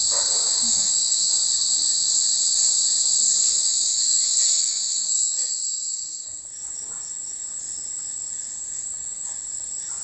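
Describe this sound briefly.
Crickets trilling in a steady high continuous drone.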